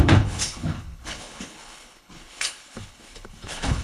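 A drawer under a bar counter being handled: a loud sliding knock at the start, then a few short sharp knocks and clicks.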